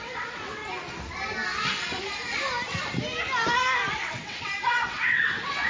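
Several young children's voices chattering and calling out at once, high-pitched and overlapping, the babble of children at play.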